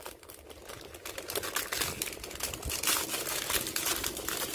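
A metallic foil blind-bag wrapper crinkling and crackling as hands tear it open. The crackle is sparse at first and gets denser and louder from about one and a half seconds in.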